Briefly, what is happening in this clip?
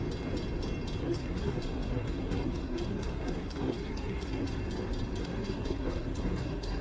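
Coal train's hopper cars rolling past close by: a loud, steady rumble of steel wheels on rail.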